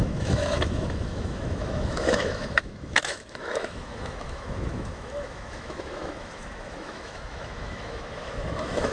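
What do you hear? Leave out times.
Skateboard wheels rolling on concrete, a steady rumble that swells and fades as the board rides over the park's humps and transitions, with sharp knocks of the board now and then.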